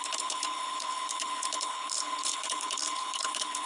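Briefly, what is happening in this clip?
Typing on a computer keyboard: quick runs of key clicks broken by short pauses.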